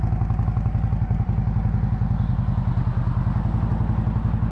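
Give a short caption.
2012 Harley-Davidson Street Glide's V-twin with an aftermarket Cobra exhaust.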